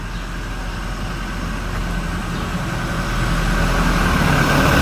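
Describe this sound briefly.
A motor vehicle passing by on the road.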